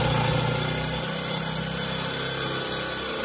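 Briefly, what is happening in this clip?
Corded jigsaw running steadily, its blade cutting through the aluminium wall of a nitrous oxide bottle.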